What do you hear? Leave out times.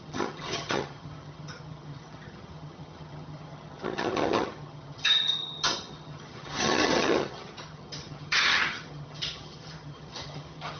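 A 1926 Remington No.12 typewriter being loaded with paper: scattered clicks, rattles and sliding scrapes as the paper is fed round the platen and the carriage is moved.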